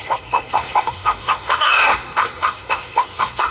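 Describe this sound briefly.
Chicken clucking.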